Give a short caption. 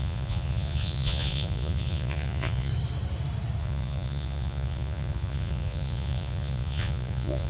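Outdoor ambience.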